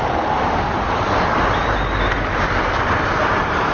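Wind rushing steadily over the camera microphone while riding a Bajaj CT110X motorcycle, its small single-cylinder engine running underneath, with road and traffic noise.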